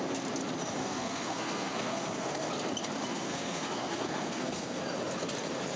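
Steady mechanical noise of a Tilt-A-Whirl amusement ride running, heard from inside a car as it spins and rolls around the platform.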